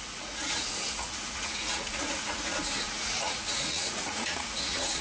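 Hand tap turned in a T-handle tap wrench, cutting a new M8 thread into a milling machine head: a few faint, irregular metallic clicks and ticks as the tap bites.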